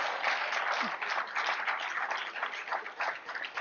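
Audience applauding, many people clapping at once in response to a joke, thinning out near the end.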